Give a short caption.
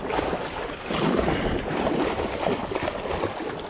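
Wind rumbling on the microphone over moving river water, rising and falling in uneven surges.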